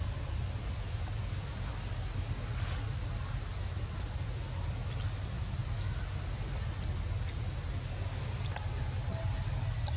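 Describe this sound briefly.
Insects droning steadily on one high note, over a constant low rumble, with a few faint clicks.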